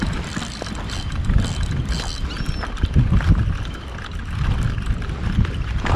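Wind buffeting the action camera's microphone, a low rumble that swells and fades in gusts.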